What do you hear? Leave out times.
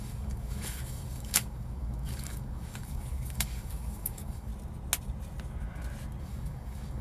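Small fire of dry twigs crackling, with scattered sharp pops and snaps over a steady low rumble, as more sticks are laid on it.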